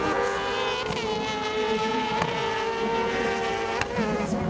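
Motorcycle-engined kart cross buggies running at high revs, several engines overlapping with a steady high note that rises and falls as they accelerate out of a turn. Two sharp cracks come about a second and a half apart.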